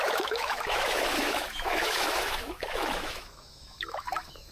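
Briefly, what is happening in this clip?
Footsteps wading through shallow swamp water.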